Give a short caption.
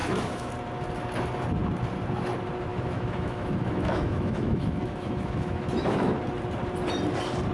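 McNeilus front-loader garbage truck idling steadily with a constant hum, while plastic trash cans are tipped into a steel commercial bin, giving about six sharp bangs and clatters as the cans knock against the bin's rim and the trash drops in.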